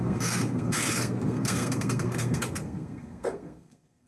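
Older gas clothes dryer running with a steady hum while its mechanical timer knob is turned, ratcheting in several short bursts. The dryer is being switched off: the motor cuts out a little under three seconds in and the drum winds down to near silence.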